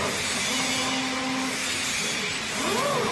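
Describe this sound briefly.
CNC oscillating knife cutting machine running a pressure-roller creasing job on corrugated cardboard.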